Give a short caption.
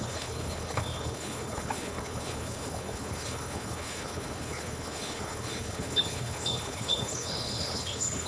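Outdoor backyard ambience: a steady background hiss and a thin, steady high tone.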